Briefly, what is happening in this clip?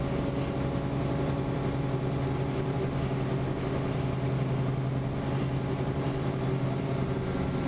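NefAZ-5299 city bus heard from inside its cabin while driving along at a steady speed: a steady engine and drivetrain drone with several held tones over road noise.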